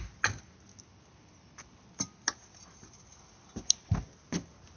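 Scattered light footsteps and scuffs on concrete and gritty dirt: a dozen or so soft, irregular clicks, with a small cluster about four seconds in.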